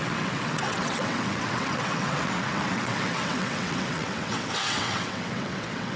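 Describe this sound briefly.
Street traffic.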